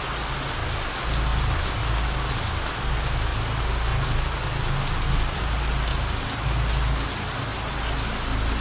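Steady rain falling, with scattered faint drop ticks and a low rumble underneath.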